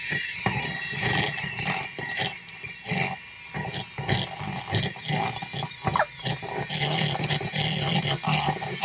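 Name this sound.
hand mixer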